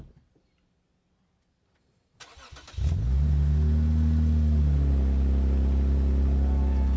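Car engine started: a short crank about two and a half seconds in, catching with a brief rise in revs that falls back to a steady idle. A single click about half a second in.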